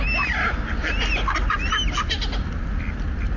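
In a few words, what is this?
geese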